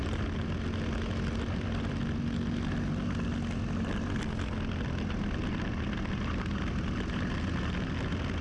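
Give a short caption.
Briggs & Stratton LO206 single-cylinder four-stroke kart engine running hard under racing load, heard loud from onboard the kart, its note shifting a little in pitch.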